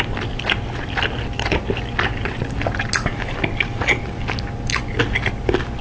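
Close-miked chewing of a mouthful of malatang, bean sprouts and wide glass noodles, with irregular crunching and wet mouth clicks. The loudest click comes about halfway through.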